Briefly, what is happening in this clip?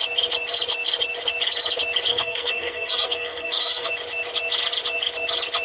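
Stepper motors of a homemade CNC router driving the gantry and pen in short moves.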